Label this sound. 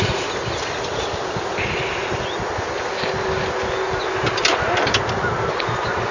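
knocks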